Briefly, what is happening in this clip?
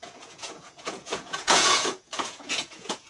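Clear plastic packaging and a cardboard Funko Pop box being handled: scattered crackles and taps.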